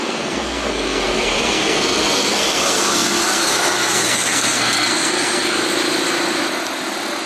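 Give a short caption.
A vehicle passing close by on the road.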